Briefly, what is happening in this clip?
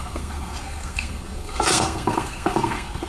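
Eating rice by hand off a banana leaf: wet chewing and lip-smacking, with fingers squishing and scraping food across the leaf, in irregular short smacks and clicks.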